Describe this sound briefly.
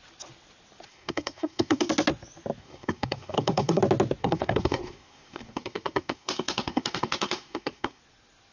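Rapid runs of hammer blows nailing split log slabs onto the roof of a log hive, in about nine quick bursts with short pauses between.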